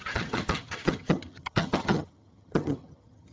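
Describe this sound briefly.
Knife chopping sliced pork on a cutting board.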